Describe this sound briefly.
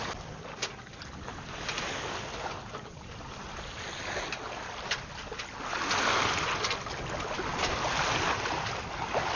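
Water rushing and swishing along the hull of a sailing yacht under sail, with wind on the microphone. The rush swells louder and fades in waves.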